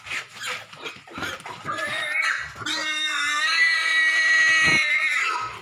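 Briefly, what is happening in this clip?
Fattening pig squealing in distress while restrained by a rope snare looped around its upper jaw for an injection behind the ear: rough grunting squeals.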